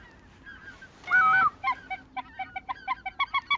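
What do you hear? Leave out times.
White-fronted geese calling.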